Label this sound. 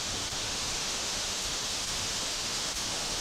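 wind, fly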